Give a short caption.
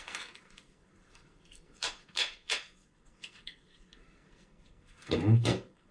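Plastic packaging crinkling as small ring-light parts are unwrapped.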